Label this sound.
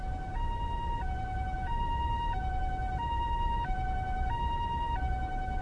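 ambulance siren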